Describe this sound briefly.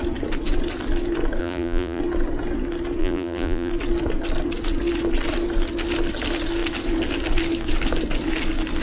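Bicycle tyres rolling over a paved path strewn with dry fallen leaves: a continuous crackling hiss with many small clicks.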